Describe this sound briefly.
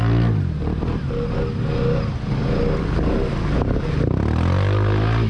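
Honda Rancher 420 ATV's single-cylinder engine revving up and easing off repeatedly while it drives through shallow muddy water, with water splashing around the tyres.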